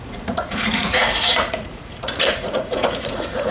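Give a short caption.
Gloved hands rub and scrape a wrench against a motorcycle fork damper cartridge as the rod guide is turned by hand.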